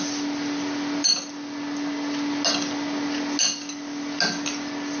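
Metal spoon stirring diced cooked vegetables in a glass salad bowl, clinking sharply against the glass about five times between soft mushy rustles. A steady low hum runs underneath.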